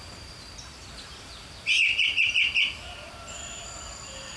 Rio Acima, Minas Gerais - Birds in the countryside at dawn, river in background in Brazil (Minas de Gerais)
Birds are singing at dawn in the countryside close to Rio Acima, MG, Brazil.
River in background.
Recorded by a MS Setup Schoeps CCM41+CCM8 in Cinela Zephyx Windscreen.
Recorder Sound Devices 633.
Sound Reference: BRA170304T06
Recorded at 5h30AM